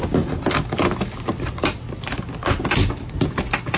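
Scattered clicks and knocks of hands pushing electrical wiring into a plastic in-wall box in drywall and fitting its plastic cover plate. The loudest knocks come right at the start and again about three seconds in.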